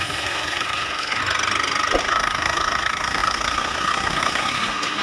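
Tractor diesel engine running steadily as it hauls a trolley loaded with soil through mud.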